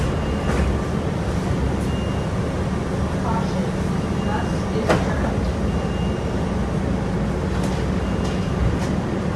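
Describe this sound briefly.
Interior of a 2009 New Flyer DE40LF diesel-electric hybrid city bus in motion: its drivetrain runs with a steady low hum and a higher whine, amid cabin rattles and a few sharp knocks.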